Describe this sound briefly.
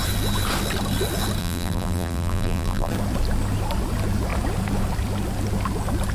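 Lake water lapping, with many small splashes around a landing net held in the water, over a steady low hum.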